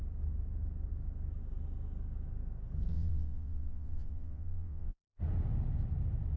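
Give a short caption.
Road noise inside a moving car's cabin: a steady low rumble of engine and tyres, with a few louder swells along the way.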